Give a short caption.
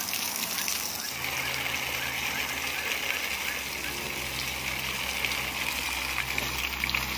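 Water from a garden hose splashing onto the rocks and soil at the base of a potted plant, a steady wash of noise.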